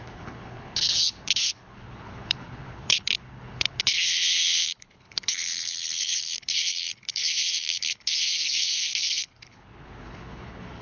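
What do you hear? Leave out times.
A male dog day cicada buzzing while held between fingers.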